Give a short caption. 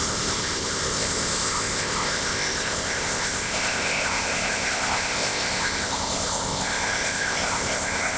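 CNC plasma cutter cutting steel: a steady hiss with a low, even hum underneath.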